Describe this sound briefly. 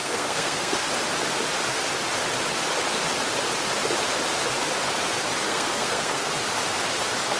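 Steady, loud rushing noise of a debris flow.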